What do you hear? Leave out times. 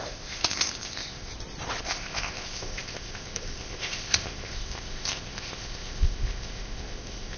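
Dry bean plants rustling and crackling as they are handled, with scattered small snaps at irregular moments.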